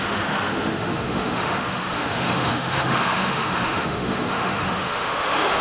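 Strong wind recorded on a handheld recorder and processed to sound like hurricane-force storm wind: a steady rushing noise with slight swells, starting suddenly.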